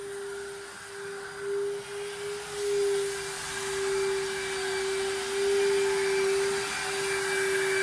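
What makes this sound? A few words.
carpet cleaning machine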